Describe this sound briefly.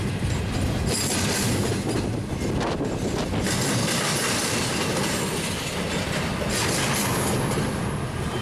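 Double-stack container well cars of a freight train rolling past, their wheels rumbling and clacking on the rails.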